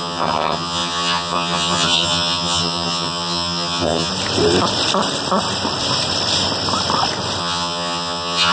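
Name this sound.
duck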